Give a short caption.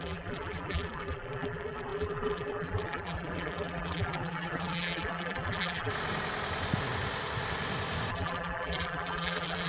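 Iseki 467 tractor's diesel engine running as it is driven onto a truck.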